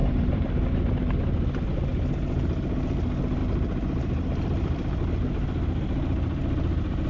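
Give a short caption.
Sailboat's inboard engine running steadily under way.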